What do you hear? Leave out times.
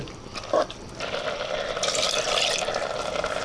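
A coconut-shell ladle stirring coconut-paste papaya curry in a clay pot, knocking now and then against the pot's side, with wet sloshing as water is poured in and mixed through.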